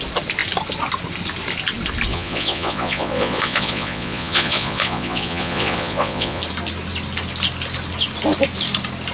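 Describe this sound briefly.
Chickens clucking in the background, with sharp clicks of chopsticks against a bowl now and then during eating.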